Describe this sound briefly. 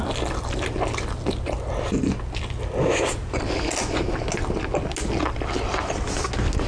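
Close-miked biting and chewing of a sushi burrito (nori-wrapped rice and fish), with many short wet clicks and smacks of the mouth.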